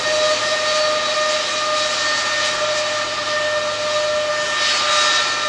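Lockheed C-5 Galaxy's four high-bypass turbofan engines running at low taxi power: a steady whine of several held tones over a rushing hiss, the hiss swelling briefly near the end.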